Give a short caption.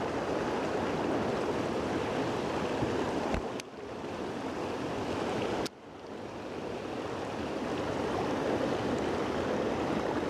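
Mountain stream rushing over rocks in a small rapid, a loud steady rush of water.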